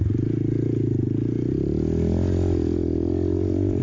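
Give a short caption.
Apollo RFZ 125cc pit bike's single-cylinder four-stroke engine running under load while riding a trail, the revs rising and falling again and again as the throttle is worked.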